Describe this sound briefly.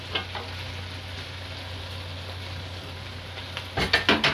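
Goat trotters frying in thick masala in a pan with a low steady sizzle, while a spoon scrapes and knocks against the pan.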